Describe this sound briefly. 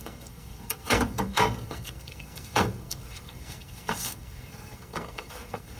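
A black sheet-metal side water tank of a live-steam tank locomotive being handled and fitted against the boiler and frame: scattered light knocks and clicks with rubbing and scraping between them.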